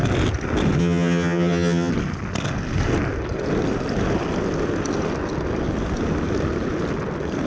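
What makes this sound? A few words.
inline skates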